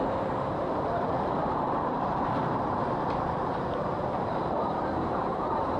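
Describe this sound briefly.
Steady street-traffic noise.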